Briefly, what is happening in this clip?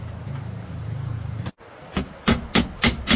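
Hammer driving nails into a bamboo frame.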